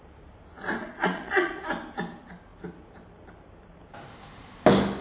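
A person laughing in a run of short, decaying 'ha' pulses, about three a second, for roughly two seconds. Near the end, a sharp knock on a door, the first of a series of knocks answered with 'come in'.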